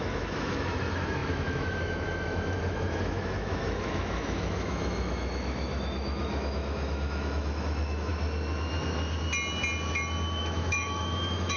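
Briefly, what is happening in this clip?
Diesel freight locomotives running as they pull past close by, with a steady low rumble and a gliding whine.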